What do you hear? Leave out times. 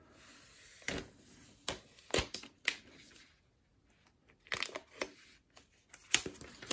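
Protective plastic wrap being peeled off a new iPad and a thin packing sheet handled.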